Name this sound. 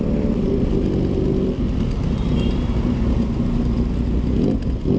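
motorcycle engine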